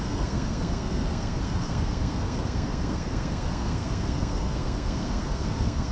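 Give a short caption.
Steady background rushing noise with a few faint clicks.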